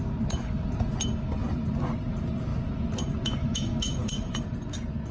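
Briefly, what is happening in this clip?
A metal spoon clinking and scraping against a ceramic bowl and a non-stick frying pan as omelette strips are scraped into the pan.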